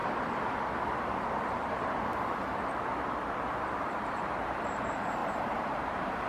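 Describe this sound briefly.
Steady outdoor rushing noise with no distinct events, even in level throughout.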